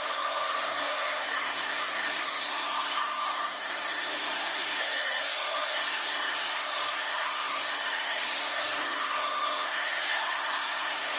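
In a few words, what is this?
drilling machine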